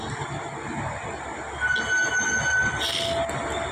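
Steady rumbling vehicle running noise with a few short, thin high squeals and a brief hiss about three seconds in.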